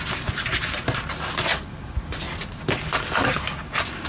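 Paper rustling, with scratches and a few small taps, as a paper envelope fold-out is handled and unfolded. There is a short lull about halfway.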